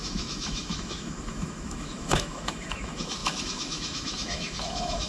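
A steady, rapidly pulsing insect chorus in the background, with a single sharp knock about two seconds in and a few faint ticks after it.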